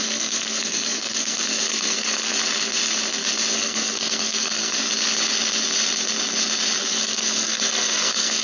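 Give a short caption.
Stick (SMAW) welding arc burning steadily as a 7018 electrode runs a fillet weld on 1/8-inch 1018 mild steel, fed DC electrode-positive by an AHP Alphatig 200X inverter. It is a continuous crackle and hiss with a steady low hum underneath.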